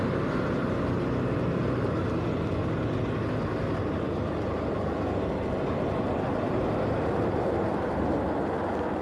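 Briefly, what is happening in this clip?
Motorcycle engine running under way, its note stepping up and down a few times as the rider changes gear, with a steady rush of wind over the handlebar-mounted microphone.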